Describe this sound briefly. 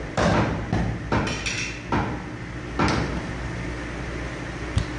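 Heavy meat cleaver chopping meat into pieces on a wooden tree-trunk chopping block.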